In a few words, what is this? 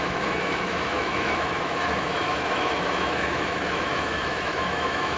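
cooking pot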